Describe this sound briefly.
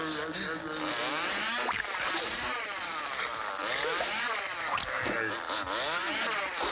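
A chainsaw engine revving up and down over and over, its pitch rising and falling, with voice-like shrieks mixed in.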